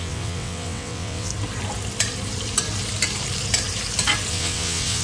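Green bell peppers and sliced garlic sizzling in hot oil in an enamelled pan. A utensil scrapes and knocks against the pan about five times from the middle on, roughly two a second, as the vegetables are pushed aside.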